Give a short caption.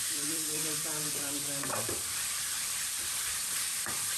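Sliced meat and chopped garlic sizzling in a hot steel wok while a metal ladle stirs and scrapes through it, with scattered sharp clinks and short squeaks of metal on metal.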